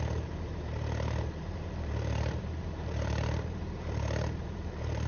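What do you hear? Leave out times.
Mahindra tractor diesel engine running steadily.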